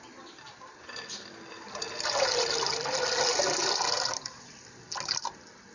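Soaked black chickpeas poured from a glass bowl into water in a pressure cooker: a splashing, gushing pour of about two seconds that starts a little before halfway, then one short last splash.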